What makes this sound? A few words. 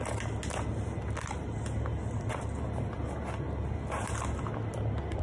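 plastic packet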